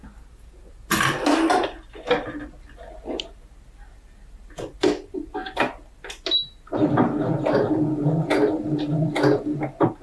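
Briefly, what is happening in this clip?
Domestic electric sewing machine stitching a seam.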